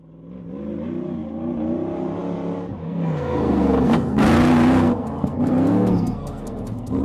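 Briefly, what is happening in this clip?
Bowler Nemesis rally car engine revving hard, its pitch rising and falling as it is driven.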